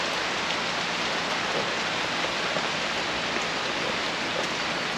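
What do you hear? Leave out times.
Light drizzle falling steadily, an even soft hiss of rain.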